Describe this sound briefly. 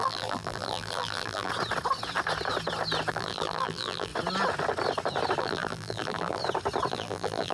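Farmyard fowl feeding: Muscovy ducks' bills pecking and rattling fast in feed in a plastic tub, a dense run of clicks, with clucking and short calls from the flock.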